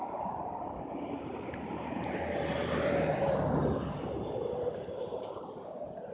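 A passing vehicle's engine noise, swelling to a peak about two and a half to three and a half seconds in and then fading, with a faint steady hum in it.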